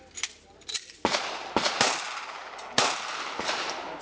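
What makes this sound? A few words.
gunshot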